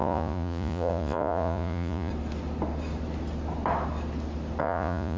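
Sticky bread dough being stretched and dropped back into a glass mixing bowl by hand, making a handful of soft wet slaps and knocks, the loudest about a second in, with others about three and a half and four and a half seconds in.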